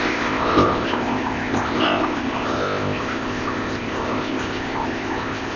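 Steady hiss of water circulating in a fish-spa tank, the even running sound of its pump or filter.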